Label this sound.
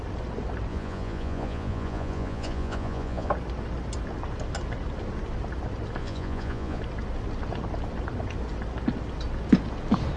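dishes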